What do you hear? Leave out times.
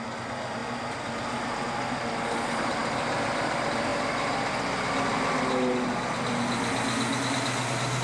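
Heavy diesel trucks hauling race car transporter trailers pull away and drive past. Their engine note rises and falls a few times as they work through the gears.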